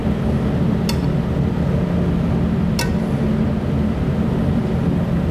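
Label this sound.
tongs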